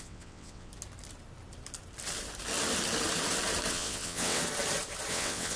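Clear plastic bag crinkling and rustling as items are stuffed into it: faint scattered rustles at first, then louder, continuous crinkling from about two seconds in.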